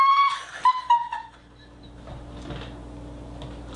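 A high-pitched squealing laugh, held steady and ending about half a second in, then two short squeaky bursts of laughter just after a second, then quieter laughter.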